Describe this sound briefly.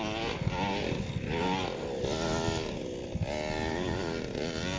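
Small two-stroke gasoline engine of a 1/5-scale Primal RC monster truck, revving up and down over and over as the truck is driven hard.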